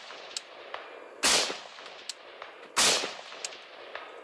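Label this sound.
rifle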